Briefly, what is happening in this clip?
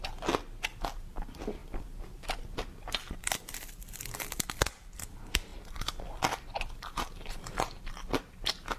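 Close-miked biting and chewing of giant twisted swirl candy lollipops, with many irregular sharp wet mouth clicks and crackles throughout.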